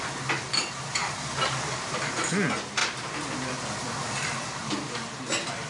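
Restaurant background: a steady hiss over a low hum, with a few light clicks of chopsticks against a plate and dishes.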